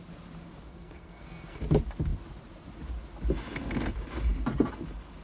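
Cloth rustling and a few dull thumps as a sheet is spread and tucked over a car's passenger seat, heard from inside the cabin. A sharp knock comes about two seconds in, more rustling and bumps follow over the next few seconds, and another sharp knock comes near the end.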